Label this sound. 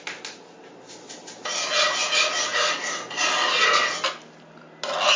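stirring pan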